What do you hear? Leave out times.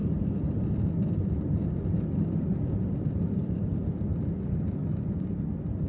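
Jet airliner engines at takeoff power, heard from inside the passenger cabin during takeoff and climb-out.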